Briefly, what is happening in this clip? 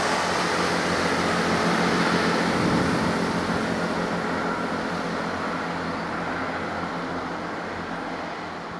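Chiltern Railways diesel multiple unit passing close by, its underfloor diesel engines droning steadily over the rumble of wheels on rail.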